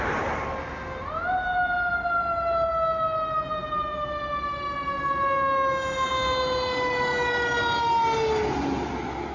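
Fire engine's Federal Q mechanical siren winding up sharply about a second in, then slowly falling in pitch as it coasts down for about seven seconds before dropping away as the apparatus passes.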